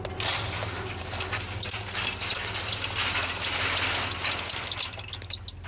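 Metal serving trolley being wheeled along, its castors and shelves rattling and clicking irregularly, thinning out as it comes to a stop near the end, over a steady low hum.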